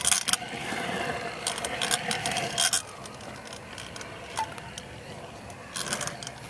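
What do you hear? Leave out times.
Stunt scooter's hard plastic wheels rolling over a concrete skate bowl, with sharp clacks and rattles from the deck and bar.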